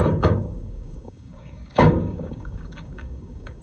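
Cooked macaroni and cheese being tipped and scraped out of a pot into a glass baking dish: a few knocks of the pot and utensil, the loudest about two seconds in, followed by lighter clicks as the pasta drops in.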